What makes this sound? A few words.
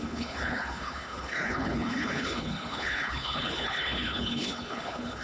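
bird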